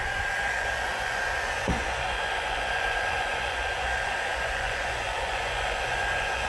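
Crafting heat gun running steadily, blowing hot air with a thin high whine over the noise of the air, drying wet watercolour ink on paper. One light click about one and a half seconds in.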